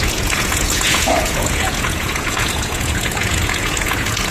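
Rainwater trickling and dripping off a roof eave, a dense patter of small drops over a steady wash of light rain.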